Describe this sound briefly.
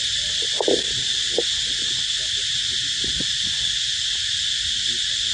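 Steady, high-pitched forest insect drone, with faint soft chewing and leaf rustles from a young macaque eating a mango on dry leaves.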